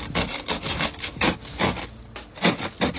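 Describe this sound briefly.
A kitchen spatula scraping thick glaze ice off a car windshield in quick repeated strokes.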